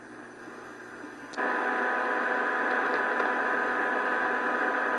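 Medium wave static hissing from a Prunus J-15 portable radio's speaker while it is tuned for a faint daytime AM station. It is faint at first, then jumps suddenly louder about one and a half seconds in and holds steady, with thin steady tones running through the hiss.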